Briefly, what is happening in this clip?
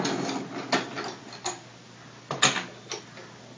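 Wooden toy train pieces and track clicking and knocking together as they are handled on a train table: a run of irregular taps.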